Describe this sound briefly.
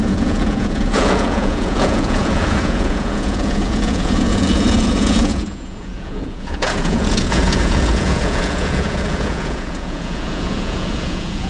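Soft-touch automatic car wash heard from inside the car: water spraying and running over the windshield over a steady low rumble of the wash machinery.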